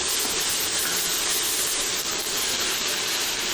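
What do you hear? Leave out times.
Garlic sprouts and fried tofu sizzling in a hot wok as a wooden spatula stirs and tosses them, a steady frying hiss throughout.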